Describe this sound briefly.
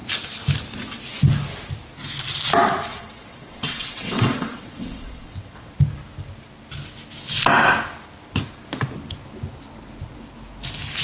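Bunka kitchen knife cutting vegetables on a wooden cutting board: scattered knocks of the blade meeting the board and short scrapes of handling, coming irregularly, with three louder strokes spread through.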